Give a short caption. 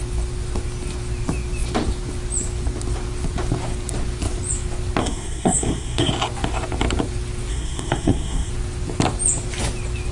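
Screws being driven by hand with a screwdriver into a plastic cleat mount on a kayak hull: scattered small clicks and scrapes of the metal driver against the plastic.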